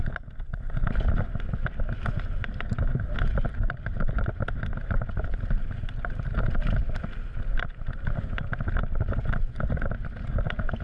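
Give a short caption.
Downhill mountain bike rattling and thudding at speed over a rough dirt forest trail: a constant low rumble packed with sharp knocks from the bike and its tyres hitting roots and rocks.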